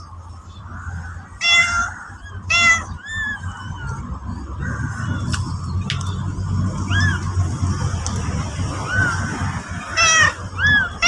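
Cat meowing: a series of short, high-pitched meows, several in quick succession near the end.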